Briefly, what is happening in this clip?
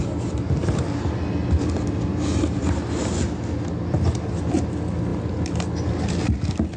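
Cardboard box flaps and plastic-bagged produce being handled, with light rustling and crackling and a few sharp clicks.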